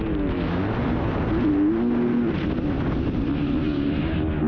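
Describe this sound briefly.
Motocross bike engine heard from an onboard camera, revving up and dropping back again and again as the throttle is worked, its pitch climbing and falling several times.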